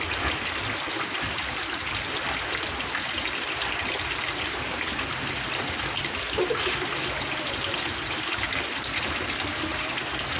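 Steady rushing hiss of flowing water, like a nearby stream, with a few faint ticks.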